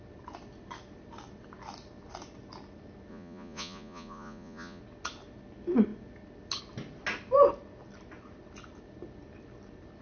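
Close-up crunching of a celery stick dipped in ranch dressing as it is chewed: irregular crisp crunches that grow louder toward the middle, with a short closed-mouth "mm" about six seconds in.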